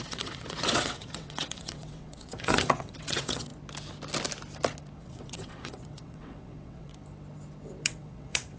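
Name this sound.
plastic bag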